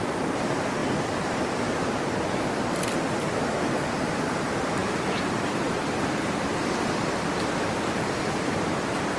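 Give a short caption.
Steady rush of a fast-flowing, high-gradient mountain river running over rocks: an even, unbroken wash of water noise.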